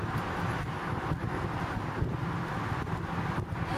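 A steady low motor-vehicle rumble, slightly uneven.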